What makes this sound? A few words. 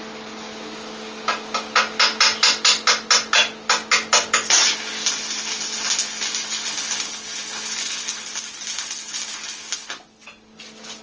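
welding machine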